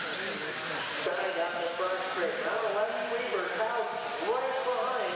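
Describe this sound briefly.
Two-wheel-drive electric RC buggies with 17.5-turn brushless motors racing on an indoor dirt track: a steady high hiss and whine of motors and tyres.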